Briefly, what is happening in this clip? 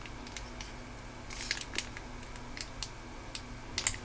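Light paper rustles and small clicks of cut paper flowers and leaves being handled and laid onto a card on a tabletop, in scattered short bursts.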